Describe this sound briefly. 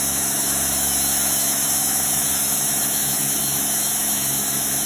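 Engine of a 50-inch wide live-edge portable bandsaw mill running steadily.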